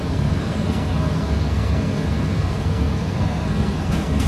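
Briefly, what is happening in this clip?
Commercial kitchen noise: a steady low hum of the extraction fans, with scattered clicks and clinks of metal utensils.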